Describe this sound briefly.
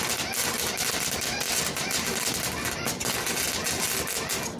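Wire-feed welder arc.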